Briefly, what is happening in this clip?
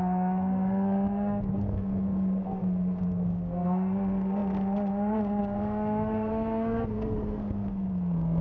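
Mazda Miata's four-cylinder engine pulling hard through an autocross run, heard from inside the open cockpit.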